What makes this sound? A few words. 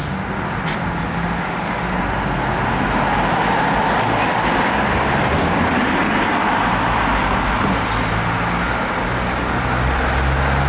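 traffic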